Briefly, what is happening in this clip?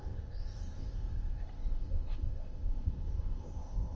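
City street traffic with a steady low rumble, and birds in the trees chirping over and over.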